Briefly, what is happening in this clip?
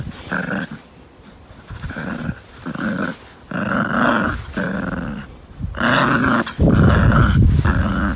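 Terrier puppy play-growling in short repeated bouts while tugging on a grass stem.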